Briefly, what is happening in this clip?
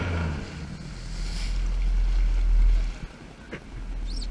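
Jet ski engine running steadily.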